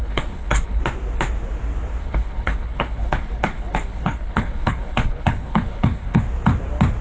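Hammer blows driving in a tree stake, at about three a second: five blows, a short pause, then a longer run of about fifteen, the last few louder and deeper.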